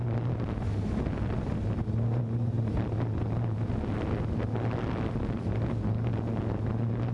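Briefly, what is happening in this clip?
A drone's electric motors and propellers buzzing steadily as heard from its onboard camera, with wind rushing over the microphone. The motor hum wavers in pitch as it flies.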